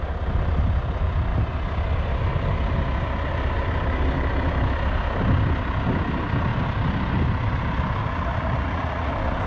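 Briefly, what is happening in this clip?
Mack Granite roll-off truck's diesel engine idling steadily.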